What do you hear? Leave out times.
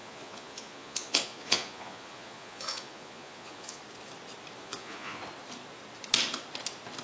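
Light scattered clicks and taps of plastic and small metal parts as a pry tool and fingers work a small circuit board and its connector loose inside an opened netbook's plastic chassis.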